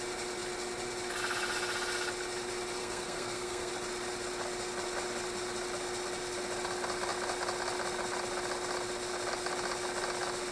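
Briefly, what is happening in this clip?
Drill press running steadily with a bit spinning in the chuck, machining down the old rubber seal in a Zoeller M53-D sump pump housing to reface it. A steady hum throughout.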